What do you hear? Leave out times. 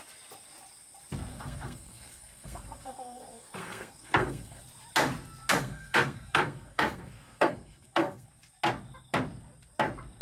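Hammer driving nails into wooden wall boards.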